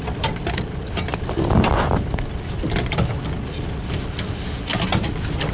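A landing net and a netted northern pike being handled against the side of an aluminum boat: irregular light clicks and knocks, with a short splash about one and a half seconds in.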